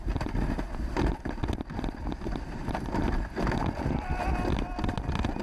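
Plastic toboggan sled running down a concrete alpine-slide track, rattling and clattering with many irregular knocks over a constant low rumble. A pitched, voice-like tone sounds briefly about three and a half seconds in.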